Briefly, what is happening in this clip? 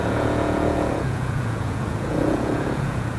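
Honda ADV150 scooter's single-cylinder engine silent at a stop under idling-stop.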